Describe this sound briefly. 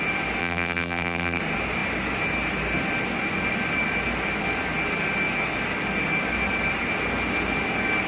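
A Roska 56-inch decorative ceiling fan running, its blades giving a steady whooshing air noise, with a thin steady high tone and a low pulsing hum under it.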